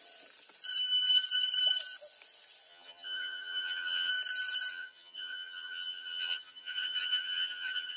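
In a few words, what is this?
router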